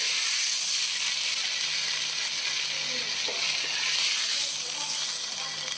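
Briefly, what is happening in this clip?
Stir-fried gluten and vegetables sizzling with a steady hiss as they are pushed out of a hot wok with a wooden spatula, with a few light scrapes and taps of the spatula.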